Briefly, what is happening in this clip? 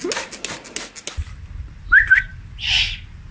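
Owl on a tabletop making a rapid, irregular run of sharp clicks.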